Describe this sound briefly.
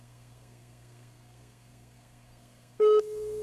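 Film-leader countdown beeps: a steady low hum.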